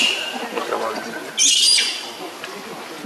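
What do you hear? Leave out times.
Baby macaque crying angrily: a series of short, shrill, high-pitched screams with softer lower whimpers between them.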